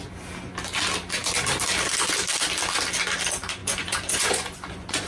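Crinkly plastic packaging being handled and torn open, a dense run of crackles and rustles.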